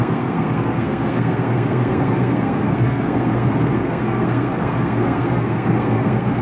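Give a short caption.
Steady low background rumble with a faint hiss and no distinct events.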